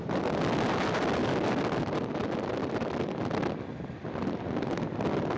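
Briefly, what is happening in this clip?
Wind rushing over the microphone of a moving motorcycle, with road noise beneath.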